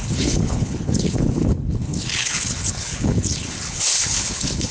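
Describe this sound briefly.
Wind buffeting the camera's microphone in uneven gusts on a ski slope.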